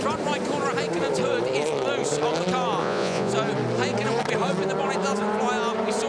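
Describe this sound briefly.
Turbocharged Subaru WRX STI rallycross cars racing flat out in a pack, their engine notes rising and falling again and again through the gear changes and corners.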